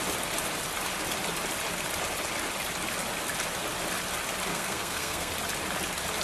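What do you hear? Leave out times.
Steady rain falling on a roof, an even continuous patter.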